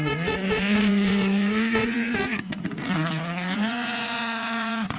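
Ford Puma Rally1 rally car's turbocharged four-cylinder engine running hard past on a gravel stage. The revs dip briefly about halfway through, then climb again and hold.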